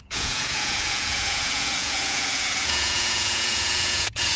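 Cordless drill spinning a 3M rubber adhesive-eraser wheel against old double-sided molding tape on a car door, a steady hissing grind with a thin motor whine. The sound breaks off for an instant twice, once just after the start and once near the end.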